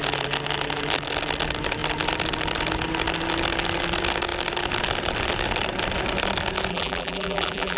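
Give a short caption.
Racing kart engine heard onboard at full race pace.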